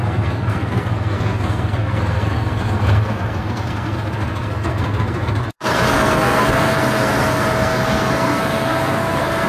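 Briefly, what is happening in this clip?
Armoured tracked vehicle running on the move with a steady low engine rumble.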